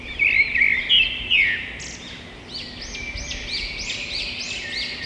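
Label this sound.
bird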